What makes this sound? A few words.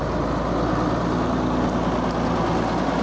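bus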